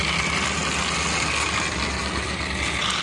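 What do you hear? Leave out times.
Plastic wheels of a small toy police car pushed by hand along a rough concrete wall top, giving a continuous gritty rolling rattle that grows louder.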